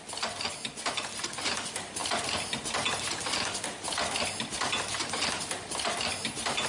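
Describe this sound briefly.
Automatic disposable medical face-mask production line running, a fast continuous mechanical clatter of many quick clicks from its feeding, folding and welding stations.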